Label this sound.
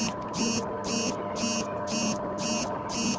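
potter's wheel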